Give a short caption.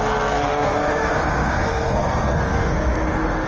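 Street traffic: a motor vehicle's engine running steadily, its pitch drifting slowly, over a low rumble of city noise.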